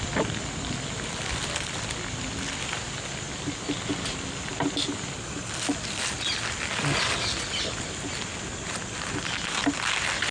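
Dry, charred banana leaves rustling and crackling as a leaf-wrapped parcel is peeled open by hand, with scattered sharp clicks and crinkles that grow busier in the second half.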